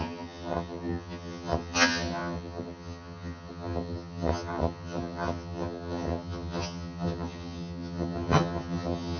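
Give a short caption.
Scattered metal clicks, light knocks and rubbing from pliers and parts being handled in an engine bay as the coolant hose clamps are worked loose.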